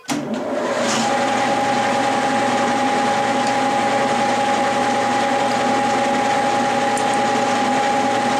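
Clausing variable-speed lathe switched on with a click and spinning up over about a second, then running steadily at about 800 RPM, a steady whine above the motor hum.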